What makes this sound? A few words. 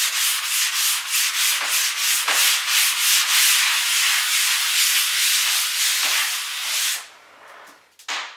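sponge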